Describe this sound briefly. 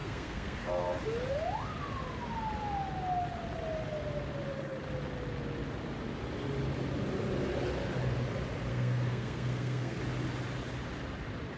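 Steady rush of rain and tyres on a wet road.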